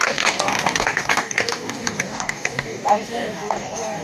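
Rapid, irregular hand claps at a kabaddi court, dense in the first two seconds and thinning out, with short shouts from men's voices near the end.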